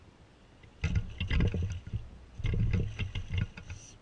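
A northern pike splashing and thrashing at the water's surface beside a small boat as it is released from a lip grip, in two bursts of splashing about a second apart.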